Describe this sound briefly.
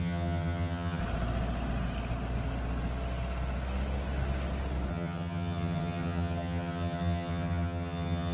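Skid steer loader's engine running steadily as the machine works.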